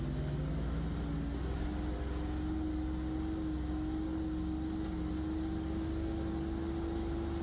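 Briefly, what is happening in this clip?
GAZ-66 truck's V8 petrol engine running under load, heard from inside the cab as the truck drives over a rough gravel track.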